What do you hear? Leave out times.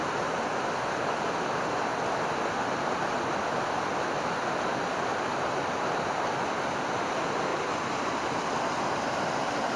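Small waterfall cascading over rocks into a shallow stream pool: a steady rushing splash of falling water that does not change.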